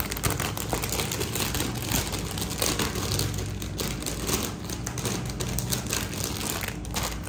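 Clear plastic jewellery packets crinkling as they are handled, a dense run of small crackles and ticks.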